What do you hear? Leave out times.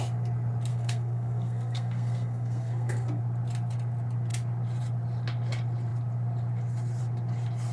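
Rubber spatula scraping thick, sticky brownie batter out of a mixing bowl into a metal baking pan: faint scrapes and soft clicks, over a steady low hum.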